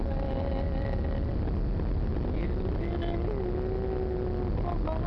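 Loud, steady rushing noise of a passenger boat under way: the engine's drone mixed with the churning of the wake behind the stern.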